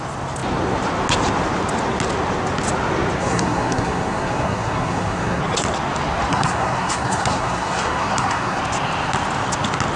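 A basketball bouncing on an outdoor hard court: scattered single bounces at an uneven pace over a steady background hiss. The two loudest come about a second and a half and two seconds in.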